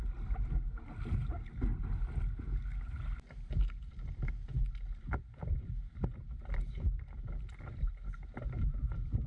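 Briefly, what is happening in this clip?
River water rippling and lapping against a stand-up paddleboard drifting into the stony shallows, over a steady, loud low rumble on the microphone.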